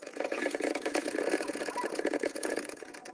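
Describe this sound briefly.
Small screws being hand-driven with a precision screwdriver through an aluminium strip into 3D-printed plastic brackets, with many irregular clicks and scraping sounds from the tool and parts.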